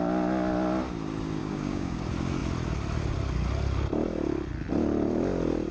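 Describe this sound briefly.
Motocross bike engine heard on board, revving hard and dropping off again and again as it is ridden around a dirt track, the pitch climbing through each straight and falling as the throttle is shut.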